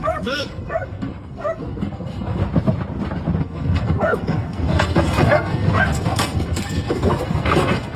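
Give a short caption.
Sheep jostling and clattering on the metal deck of a livestock truck while a sheepdog works through the packed flock.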